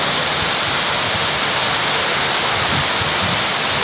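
Steady rain falling on foliage and ground: an even hiss with no breaks.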